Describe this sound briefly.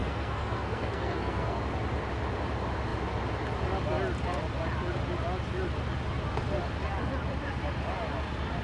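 Motor vehicle engines running with indistinct voices.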